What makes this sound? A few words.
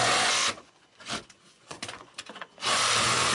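reciprocating saw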